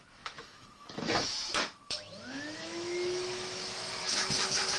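Numatic Henry canister vacuum cleaner switched on about two seconds in, its motor spinning up to a steady whine while the rush of suction builds. A few knocks and bumps come before it starts.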